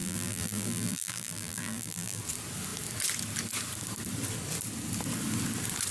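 Small campfire of damp twigs crackling, with many sharp irregular pops; the sound stops abruptly about five and a half seconds in.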